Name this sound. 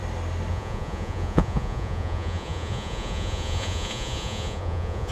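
inflating sponson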